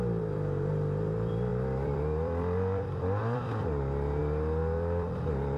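Benelli 302S's parallel-twin engine running under way, its note holding fairly steady with gentle rises and falls in pitch and a short drop and climb in revs about halfway through.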